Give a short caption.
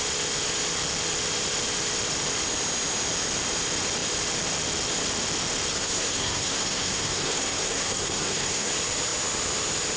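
T-Rex 600 radio-controlled helicopter heard close up from its own onboard camera: a loud, steady high-pitched drive whine with rotor and air noise.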